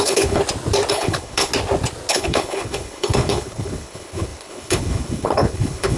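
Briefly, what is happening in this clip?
Metal clicks and rattles of a lathe chuck key turning in the chuck as its jaws are tightened around a bamboo workpiece, in irregular bursts.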